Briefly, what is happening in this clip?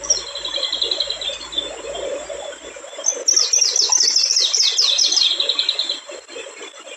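A bird calling high and thin.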